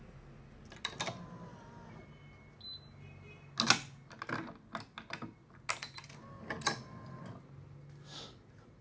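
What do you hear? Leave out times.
Badminton racket string being pulled through the frame's holes by hand, with scattered sharp clicks and ticks and a few brief thin squeaks.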